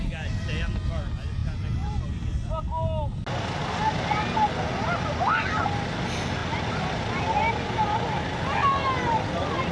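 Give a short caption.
Crowd of onlookers chattering, many overlapping voices, over a steady low engine rumble.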